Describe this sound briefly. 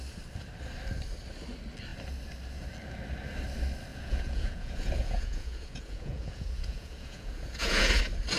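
Snowboard sliding through deep powder, with wind buffeting the camera microphone and a steady hiss of snow under the board.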